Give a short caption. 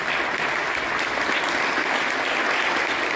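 Audience applauding.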